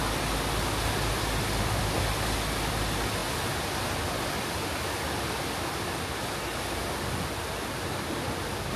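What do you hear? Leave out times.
Steady rushing of a ferry's churning propeller wake behind the stern.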